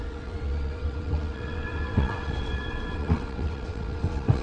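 Siemens LRV4 light rail car running, heard from inside the car: a steady low rumble with a constant hum, and a few sharp knocks about a second apart from the middle on.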